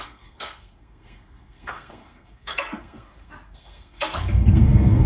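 Five light clinks of a spoon against a soup bowl and dishes, spaced out with quiet between. About four and a half seconds in, the sound changes to a car running, a steady low rumble heard inside the cabin.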